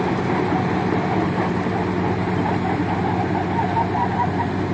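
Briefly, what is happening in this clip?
Heavy diesel engine running steadily at a constant speed: an even, unchanging low hum.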